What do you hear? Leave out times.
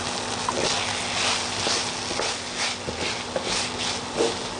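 Kimchi, onion and rice sizzling in a frying pan, stirred with a wooden spatula that scrapes and clicks against the pan.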